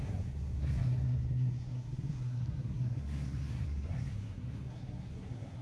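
A low rumble, loudest about half a second in, then easing to a steady lower level.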